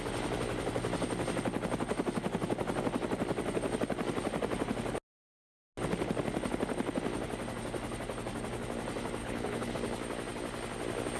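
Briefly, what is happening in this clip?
Helicopter running steadily.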